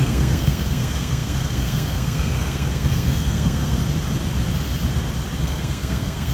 Sound effects > Natural elements and explosions
THUN-Samsung Galaxy Smartphone, CU Thunder, Big, Rumble Nicholas Judy TDC
Big thunder rumbles.
Phone-recording, rumble